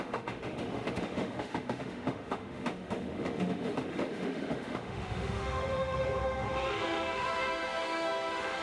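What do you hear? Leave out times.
An EMD SD45 diesel locomotive's 20-cylinder engine growing louder as the train approaches over a steel bridge. It passes close with its wheels clicking rapidly over the rail joints.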